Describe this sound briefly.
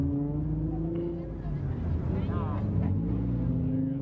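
A race car's engine running at low speed, its note rising gently a couple of times as it creeps forward. Crowd voices, laughter and shouts sound over it.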